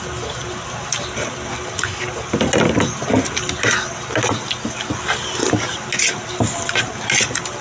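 Spoon and fork clinking and scraping against a plate, heard as short separate clicks every second or so, along with chewing and slurping from eating rice and mung bean soup.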